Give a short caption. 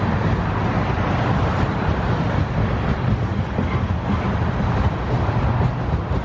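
Freight train cars rolling steadily past: a loud, continuous rumble of wheels on rail.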